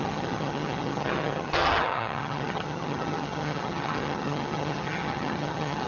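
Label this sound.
impact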